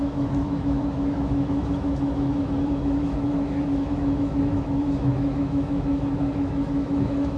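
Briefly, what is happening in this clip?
Interior running noise of a DFW Skylink airport people-mover train in motion: a steady electric drive whine over a low rumble.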